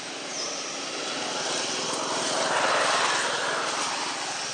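A passing vehicle: a rushing engine noise that swells to a peak about two and a half seconds in, then fades away.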